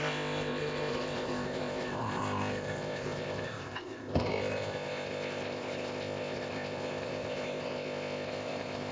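Small petrol engine of a handheld earth auger running at high speed while its spiral bit bores into soil. About three to four seconds in, the engine speed sags and picks back up, then runs steadily again.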